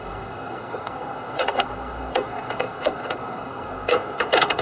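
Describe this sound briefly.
Short metallic clicks and taps of combination wrenches on the rocker-arm lock nut and adjusting nut of an overhead-valve mower engine, as the valve lash is reset. The clicks come singly and irregularly.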